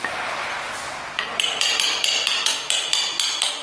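A metal hand tool tapping rapidly and repeatedly on a steel lathe change gear, about four or five sharp metallic strikes a second, each with a brief ring. The tapping starts about a third of the way in.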